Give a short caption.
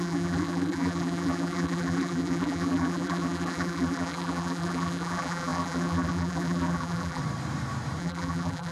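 Porto Metro light-rail tram running through a tunnel, heard from inside the cab.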